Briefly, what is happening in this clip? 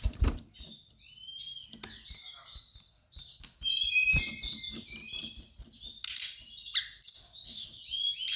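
Brown-chested jungle flycatcher singing in short, high, quickly changing phrases, mixed with other chirps, throughout. Scattered dull low thumps come in clusters.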